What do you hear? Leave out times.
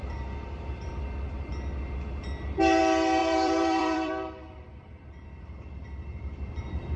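Nathan K3LA air horn on a BNSF GE Dash 9 locomotive sounding for a grade crossing with an 'elephanting' honk.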